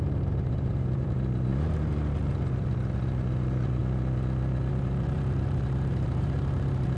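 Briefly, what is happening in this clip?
Snowmobile engine heard from the rider's seat, easing off as the sled slows.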